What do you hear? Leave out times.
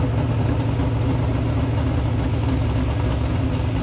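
Chevrolet Vega drag car's engine running steadily at low speed, heard from inside the stripped cabin.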